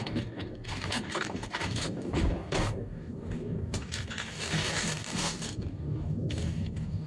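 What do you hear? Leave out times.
Knocks, clicks and clatter of kitchen things being handled on a camper's counter and stove.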